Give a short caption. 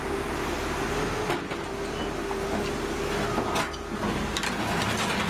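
Heavy-equipment engines (a Caterpillar wheel loader and a grapple excavator) running steadily under work.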